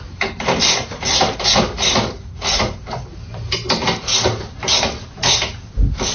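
Metal hand tool working the chain adjuster bolts on a kids' electric ATV's rear axle: a string of short, sharp metallic clicks, irregular, about one or two a second.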